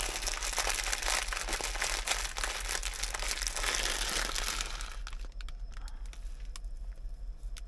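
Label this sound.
plastic packaging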